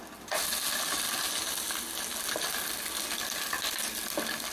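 An egg frying in margarine in a nonstick pan, sizzling. About half a second in the sizzle jumps up suddenly as the folded egg is flipped over onto the hot pan, and a few light clicks of the spatula against the pan follow.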